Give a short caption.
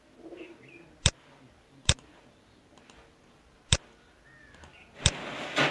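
Five sharp, separate clicks from a computer mouse and keyboard at irregular intervals, as slabs are selected and deleted one by one.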